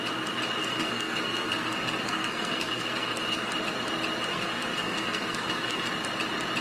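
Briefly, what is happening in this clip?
1947 Logan 10-inch metal lathe running at low speed in direct drive, out of back gears, while taking a cut on a bar held in the chuck. A steady mechanical running sound with a high whine and a light regular ticking.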